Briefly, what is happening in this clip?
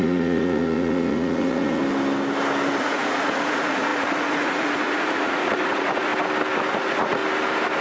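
Bass boat's outboard motor running under way.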